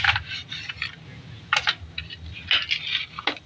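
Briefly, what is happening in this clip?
Metal knife scraping and clicking against a steel baking tray as firm pieces of egg halwa are prised out and lifted, with light taps as pieces are set down on a ceramic plate.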